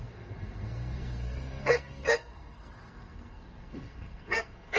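A dog barking: two quick barks about two seconds in and two more near the end, over a low rumble that fades out after the first barks.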